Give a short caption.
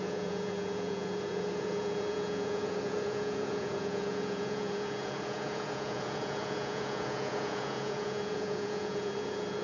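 Sebo Automatic upright vacuum cleaner running steadily on carpet, its motor giving a loud, even whine.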